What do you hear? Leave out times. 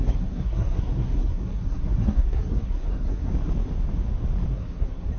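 Steady low rumble of wind buffeting the microphone, mixed with road noise from a moving car, with a few faint ticks.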